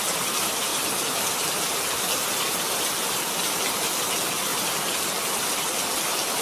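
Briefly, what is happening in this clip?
Steady rain falling: a constant, even hiss with faint individual drop ticks here and there.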